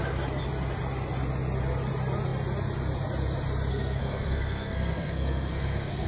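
An engine running steadily, a low even hum.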